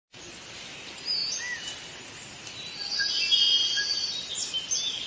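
Forest ambience of several birds calling over a steady background hiss, starting about half a second in: assorted chirps, short gliding whistles and a busy run of trilling whistles in the middle.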